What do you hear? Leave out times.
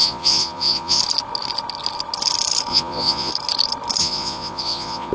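Light crackling and clicking of kitchen handling as a can of milk is emptied into a plastic mixing bowl, with plastic being handled.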